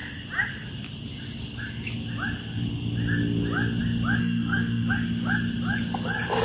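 A run of short, arched chirping calls from a small animal, about two to three a second, over a faint low hum, with a brief rustle at the start.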